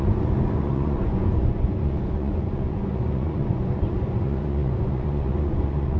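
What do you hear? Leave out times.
Car driving steadily at cruising speed, heard from inside the cabin: a constant low rumble of tyres, road and engine with a faint steady hum, without change.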